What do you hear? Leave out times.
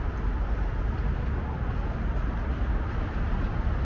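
Steady city street ambience of passing road traffic, with a constant low rumble.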